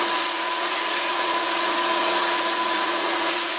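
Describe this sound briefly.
Irregular scraping and rubbing as loose soot and creosote crumbs are scraped out of a wood cookstove's oven cavity.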